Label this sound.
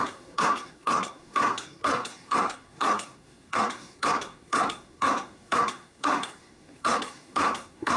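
hammer on anvil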